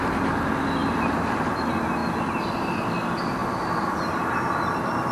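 Steady outdoor background hiss with faint, scattered high bird chirps.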